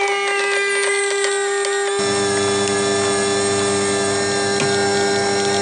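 Tchibo fully automatic electric pasta maker's motor running with a steady hum as it kneads dough and extrudes noodles. A deeper hum sets in suddenly about one and a half seconds in, with a few light clicks.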